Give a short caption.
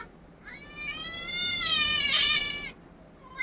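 Recorded cat meowing played through computer speakers: four long, drawn-out meows in quick succession.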